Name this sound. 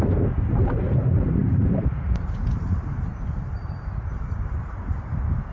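golf club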